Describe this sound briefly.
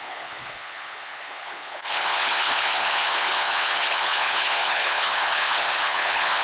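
Water of a rocky mountain stream running over stone slabs and small cascades: a steady rush of flowing water.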